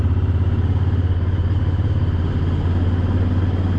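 Honda XL1000V Varadero's V-twin engine running steadily at low speed as the motorcycle picks its way along a rough, potholed lane, with a deep pulsing exhaust note over road noise.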